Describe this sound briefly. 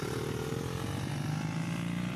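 Small petrol engines of children's mini quad bikes and a mini dirt bike pulling away together.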